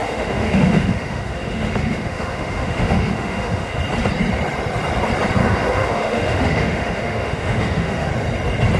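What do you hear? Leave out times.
SCT freight train's wagons rolling steadily past at speed: a continuous rumble and clatter of steel wheels on the rails, with a faint steady high-pitched ring running through it.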